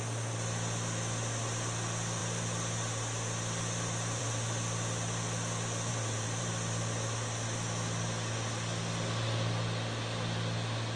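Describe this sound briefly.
Cessna 310's twin piston engines and propellers droning steadily in flight, heard inside the cockpit.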